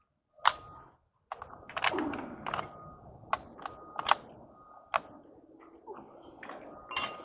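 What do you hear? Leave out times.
Pipe wrenches clicking and knocking on threaded steel pipe and brass fittings as a fitting is tightened at a well head, one wrench holding the pipe steady while another turns it. Irregular sharp metal clicks.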